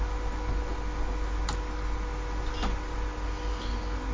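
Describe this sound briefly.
Steady electrical hum and low recording noise.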